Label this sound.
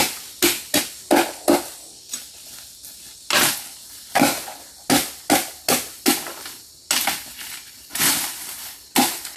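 hand tool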